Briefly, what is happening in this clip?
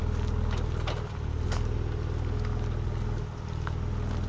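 Ford Ranger Raptor pickup's engine running at low revs as it crawls over a rutted, rocky dirt track, with scattered clicks and crunches of stones under the tyres.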